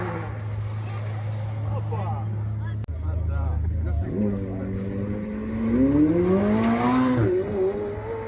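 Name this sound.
car engine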